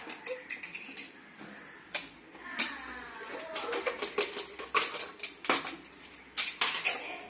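A long-handled steel spoon clinking and scraping against the sides of an aluminium pot as cooked rice is stirred, with many irregular sharp knocks.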